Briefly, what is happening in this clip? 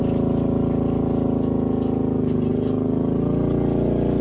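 ATV engine running at a steady speed under load while towing a two-row planter, with faint clicks over it.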